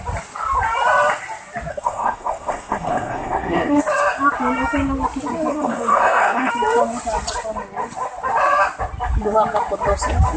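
Chickens clucking in repeated short calls, with a rooster crowing.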